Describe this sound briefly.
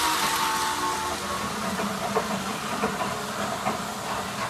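Postwar Lionel O gauge toy steam train running on tinplate track: two held blasts of the locomotive's chord whistle.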